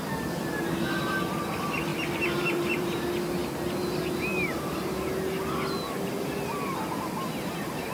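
Birds chirping and calling in short, scattered notes, with a quick trill about two seconds in. Under them runs the steady low hum of a distant Airbus A330's jet engines as it taxis and turns on the runway, edging slowly up in pitch.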